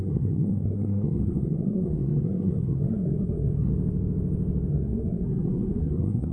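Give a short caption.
Timber truck's diesel engine and road noise heard from inside the cab while driving, a steady low drone.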